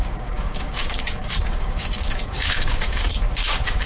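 Foil Pokémon booster pack wrapper crinkling and tearing as it is handled and opened, in short rustles about two and a half seconds in, again around three and a half seconds, and near the end.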